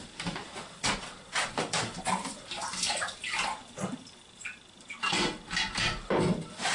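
Knocks and scrapes of hands working fittings loose inside a drained ceramic toilet cistern, with some splashing of the water left in it. The loudest knocks come near the end.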